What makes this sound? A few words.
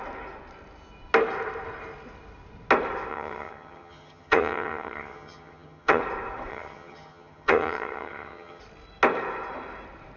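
metronome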